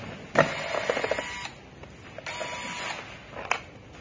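Corded electric screwdriver whirring in two short runs, about a second and then a little under a second, as it backs screws out of a laptop's bottom cover; the first run ends in a quick rattle of clicks.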